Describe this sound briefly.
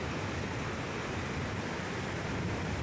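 Water rushing steadily over a masonry dam spillway and down into a rocky river, a constant even white-water noise.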